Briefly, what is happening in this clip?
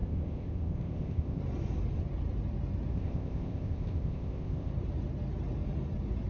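Truck cab interior at highway cruising speed: a steady low drone of the engine and road noise.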